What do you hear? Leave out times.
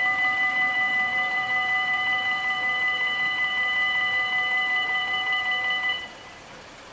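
Level-crossing warning bells ringing as the barriers come down.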